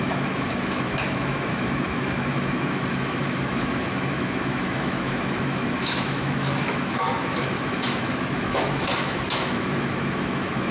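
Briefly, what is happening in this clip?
Steady machine hum holding several fixed tones.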